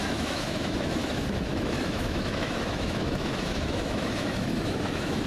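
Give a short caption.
Freight trains rolling past close by.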